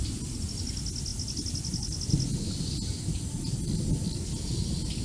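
Outdoor storm ambience: a low, uneven rumble runs throughout. Over it, a high, rapidly pulsing trill of about ten pulses a second lasts about a second and a half after the start, and a few fainter high chirps come later.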